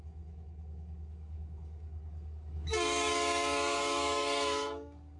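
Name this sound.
freight train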